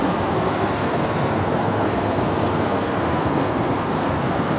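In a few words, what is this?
hiss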